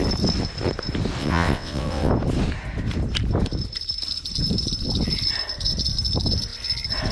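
Rustling and knocking of a fishing rod and spinning reel being handled on snow as a hooked fish is brought in through an ice hole, with a thin steady high-pitched whine running under it.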